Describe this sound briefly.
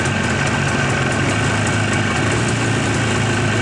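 Jawa 350 motorcycle's two-stroke twin-cylinder engine running steadily at idle.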